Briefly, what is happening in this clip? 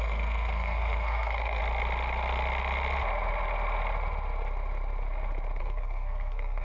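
Go-kart engine running steadily, heard from a camera mounted on the kart as it laps the track.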